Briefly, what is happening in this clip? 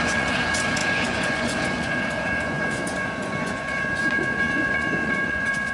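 BNSF diesel locomotives rumbling past with wheels clicking over rail joints.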